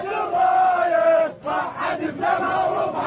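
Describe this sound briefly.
A large crowd chanting slogans in unison, each line held long.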